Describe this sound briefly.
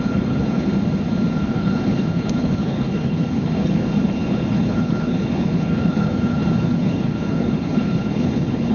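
Steady cabin noise inside a Boeing 747 descending on approach: a deep, even rumble of engines and airflow.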